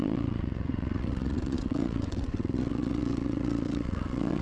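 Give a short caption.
Dirt bike engine running under way on a trail ride, its note rising and falling as the throttle is opened and rolled off.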